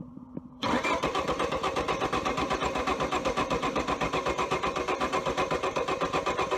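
Starter motor cranking a 1999 Honda Civic's 1.6-litre SOHC VTEC four-cylinder, starting about half a second in, with an even beat of about six compression pulses a second. The engine turns over but never fires: there is no spark from the ignition coil.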